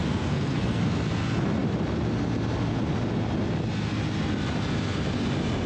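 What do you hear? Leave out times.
Aprilia RS 660's parallel-twin engine accelerating.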